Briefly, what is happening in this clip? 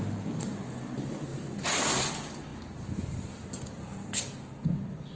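A glazed door being swung open.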